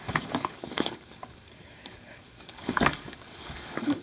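Paper gift bag crinkling and rustling in short bursts as a cat thrashes around inside it.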